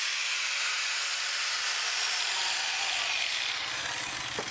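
Handheld electric angle grinder with an abrasive disc running at full speed, making a steady, loud, high-pitched noise. A low hum joins it about three seconds in, and the sound cuts off suddenly at the end.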